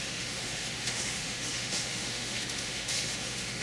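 Water boiling in glass beakers on hot plates: a faint, steady crackling hiss of bubbling, over a steady low hum.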